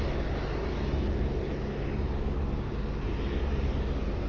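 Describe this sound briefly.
Leonardo AW189 helicopter running on the ground during engine startup, its twin turboshaft engines and turning main rotor making a steady low hum.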